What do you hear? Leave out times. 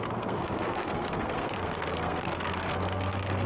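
Car driving on a rain-soaked road, heard from inside the cabin: a steady rush of tyre spray and heavy rain, with many small raindrop ticks on the windshield and a low engine hum.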